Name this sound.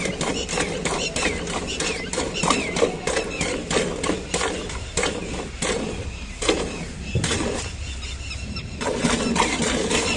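hand milking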